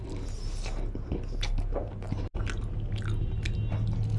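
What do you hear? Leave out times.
Close-miked eating: a person biting into and chewing curried mutton shank pieces with rice, with wet smacking and sharp clicks, a few of them louder.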